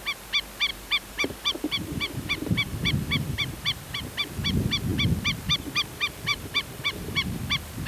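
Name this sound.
bird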